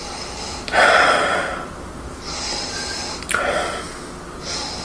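Two long sniffs through the nose, a person smelling a glass of beer: one about a second in, the second about two and a half seconds later.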